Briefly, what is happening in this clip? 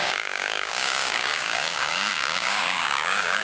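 Motocross bike engines revving hard through a sand corner, the engine note rising and falling as the riders open and close the throttle.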